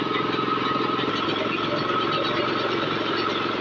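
Small petrol engine running steadily under load, driving a grinding mill, with a steady high whine over the engine's rapid firing.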